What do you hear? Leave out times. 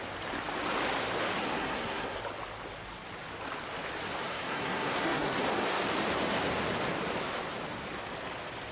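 Ocean surf: waves breaking and washing up the shore, swelling to a crash and fading back.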